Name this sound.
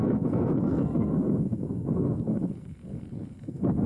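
predator call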